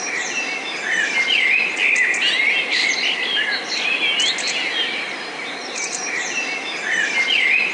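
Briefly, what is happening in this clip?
Several songbirds singing and chirping over a faint steady hiss of forest ambience.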